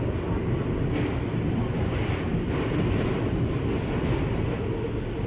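Alstom R160A subway train running at speed through a tunnel, heard from inside the car: a loud, steady rumble of wheels on rail and running gear, with a heavy low drone.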